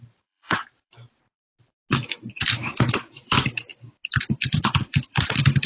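Typing on a computer keyboard: a single click, then from about two seconds in a fast, uneven run of key presses.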